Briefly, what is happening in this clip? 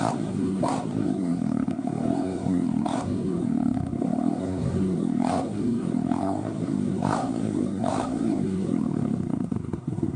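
Yamaha Jupiter's single-cylinder four-stroke engine running through a hollowed-out ('bobok') exhaust muffler.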